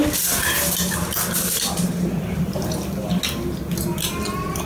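Scattered small clicks and rubs of fingers handling the phone that is recording, close to its microphone.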